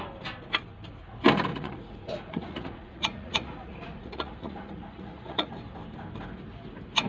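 Irregular sharp clicks and knocks of hand work at a truck's oil filter housing during an oil change, the loudest about a second in.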